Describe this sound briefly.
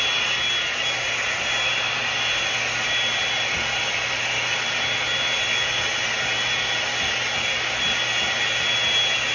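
Revlon One-Step hot-air brush running steadily as it is drawn through hair: a constant rush of blown air with a thin high whine running through it.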